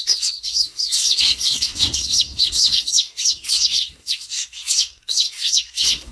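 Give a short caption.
A flock of Eurasian tree sparrows chirping constantly in a dense, overlapping chatter at a seed feeder, with wing flutters as birds fly in and out.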